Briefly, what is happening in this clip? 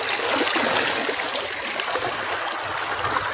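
Water rushing and splashing steadily along the hull of a small sailboat moving under sail at about 3.4 knots.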